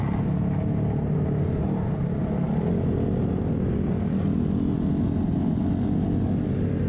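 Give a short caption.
A pack of small-displacement mini motorcycles and scooters riding together. Several engines run at once, their pitch rising and falling as riders rev and shift.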